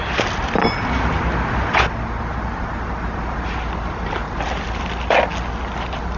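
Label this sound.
flint and steel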